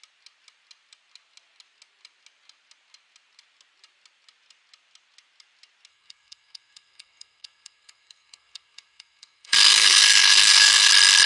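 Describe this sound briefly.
Mechanical wind-up kitchen timer ticking steadily.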